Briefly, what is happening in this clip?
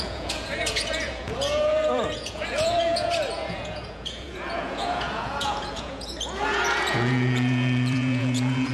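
Indoor basketball game sound: a basketball dribbling on the hardwood under the voices of players and crowd in a large gym.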